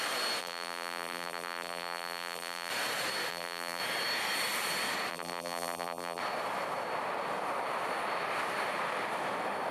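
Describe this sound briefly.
VK-1A centrifugal-flow turbojet on a KrAZ-255 airfield jet-blower truck running steadily, blowing hot exhaust across the runway to clear snow and ice. It makes a loud, even jet roar with a constant high whine over it.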